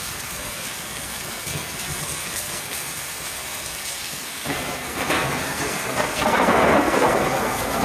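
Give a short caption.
Steady rain falling.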